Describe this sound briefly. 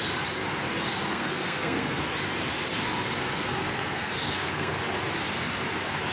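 Steady background noise with short, high chirps of small birds scattered through it.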